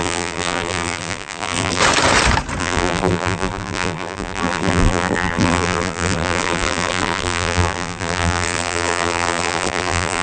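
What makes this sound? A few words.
packing paper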